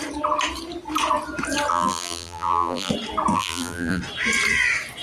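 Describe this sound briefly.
Wet squishing and clicking of fingers mixing rice with chicken curry on a steel plate, with chewing.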